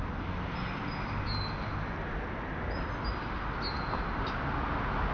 Ascolto il tuo cuore, città. I listen to your heart, city. Several chapters **SCROLL DOWN FOR ALL RECORDINGS** - “No shopping in the open (closed) market at the time of covid19” Soundwalk
“No shopping in the open (closed) market at the time of covid19” Soundwalk
Chapter XX of Ascolto il tuo cuore, città
Tuesday March 24 2020. No shopping in the open air square market at Piazza Madama Cristina, district of San Salvario, Turin: the market is closed. Two weeks after emergency disposition due to the epidemic of COVID19.
Start at 11:15 a.m., end at h. 11:41 p.m. duration of recording 25’57”''
The entire path is associated with a synchronized GPS track recorded in the (kml, gpx, kmz) files downloadable here:
Torino, Piemonte, Italia, 24 March 2020, ~11:00